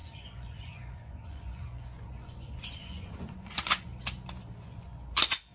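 Sarsılmaz SAR9 Gen2 pistol being reassembled: a sharp click about three and a half seconds in, then a quick cluster of louder clacks near the end as the steel slide is fitted back onto the polymer frame and worked.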